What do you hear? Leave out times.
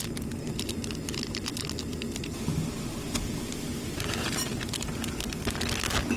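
Spicy ramen broth bubbling in a pot on a portable gas burner.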